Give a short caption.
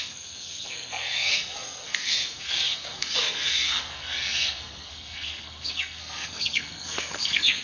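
Parrot calls.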